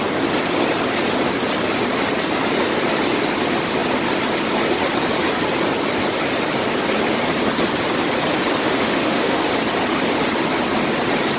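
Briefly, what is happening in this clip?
Heavy thunderstorm rain pouring down steadily, a dense, even hiss of water.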